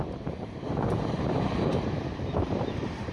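Low, uneven rumble of city street and tram noise, with wind buffeting the microphone.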